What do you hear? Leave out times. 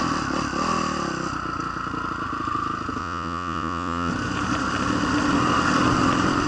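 Honda CRF450 dirt bike's single-cylinder four-stroke engine running while riding over gravel, its loudness rising and falling with the throttle. A few short knocks come first.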